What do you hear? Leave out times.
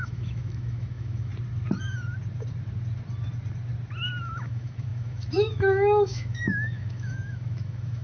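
Almost four-week-old Persian kittens mewing.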